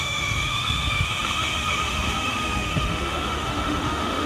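South Western Railway electric multiple unit running past the platform: a steady, several-toned traction-motor whine that falls slightly in pitch, over the low rumble of wheels on the rails.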